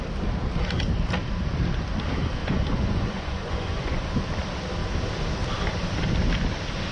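Wind buffeting the microphone of a bike-mounted GoPro Hero7 while riding, a steady low rumbling rush, with two short clicks about half a second in.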